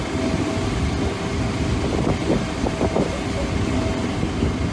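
Steady mechanical rumble with a constant hum, like engine noise across an airport apron.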